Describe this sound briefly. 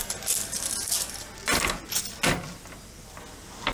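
Small bags of metal nuts rattling and clinking as they are handled on metal peg hooks, with several sharp clacks.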